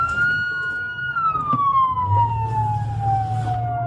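Police car siren in wail mode, heard from inside the patrol car's cabin. It rises quickly at the start, holds about half a second in, then falls slowly through a long sweep. Engine and road rumble from the moving cruiser sit underneath.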